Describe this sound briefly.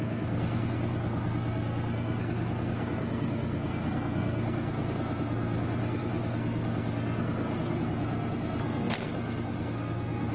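Small fishing boat's engine running steadily under way.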